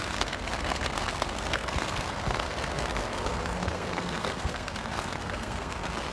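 Steady rain pattering on wet paving stones, an even wash of fine drops.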